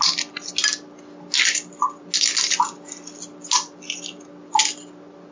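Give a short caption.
Hard-boiled eggshell being cracked and peeled off by hand.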